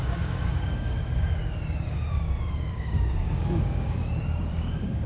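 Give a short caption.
Volvo B9TL double-decker bus running, heard from inside, with a steady low rumble.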